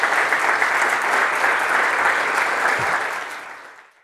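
Audience applauding: steady, dense clapping that fades away near the end.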